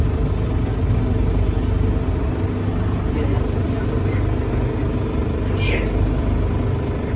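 Cabin noise inside a Bombardier Innovia APM 100 rubber-tyred people-mover car running along the guideway: a steady rumble with a low motor hum. A brief high squeak comes about five and a half seconds in.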